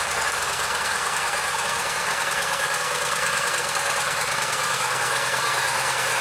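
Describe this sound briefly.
2012 Yamaha V Star 950's V-twin engine being started.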